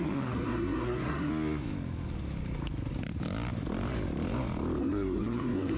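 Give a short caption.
Off-road motorcycle engine running hard as the bike is ridden, its pitch rising and falling over and over as the throttle is opened and closed.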